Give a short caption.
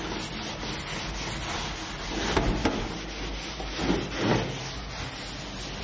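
A sponge scrubbing a soapy, ribbed stainless steel sink drainboard in repeated rubbing strokes.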